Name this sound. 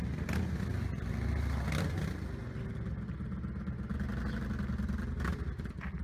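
motorcycle exhaust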